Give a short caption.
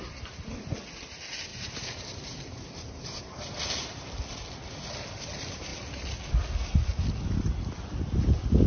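Footsteps and small paws rustling through dry grass and fallen leaves as puppies scamper about.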